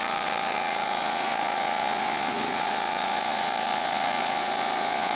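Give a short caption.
John Deere LX176 lawn tractor's 14 OHV engine running steadily while the tractor plows slush, with a steady whine over the engine note.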